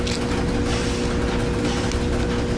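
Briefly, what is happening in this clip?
Small beads clicking against each other and the wire as they are threaded onto a wire leader by hand: a few sharp, scattered clicks over a faint steady hum.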